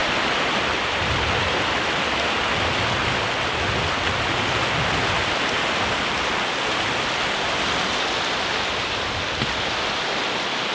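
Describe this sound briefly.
Steady rushing of a flood-swollen creek.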